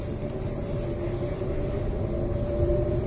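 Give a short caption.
Edinburgh tram heard from inside the passenger cabin, moving off from a stop: a low rumble under a faint electric traction-motor whine.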